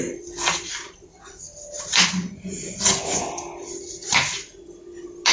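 Kitchen knife cutting onion and tomato on a wooden chopping board: a few sharp, irregularly spaced knocks as the blade hits the board.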